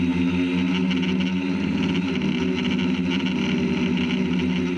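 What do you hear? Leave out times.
Quadcopter drone's electric motors and propellers running with a steady whine, heard from a camera mounted on the drone itself.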